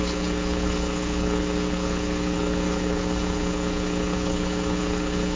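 Steady electrical mains hum with a stack of overtones, unchanging throughout.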